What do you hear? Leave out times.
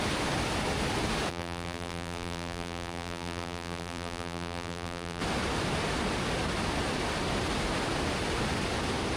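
Mountain stream rushing over boulders and small cascades: a steady, even roar of water with no break.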